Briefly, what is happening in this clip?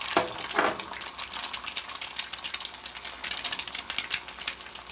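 An egg frying in butter in a Hestan NanoBond stainless skillet, a steady sizzle full of small crackles and spits.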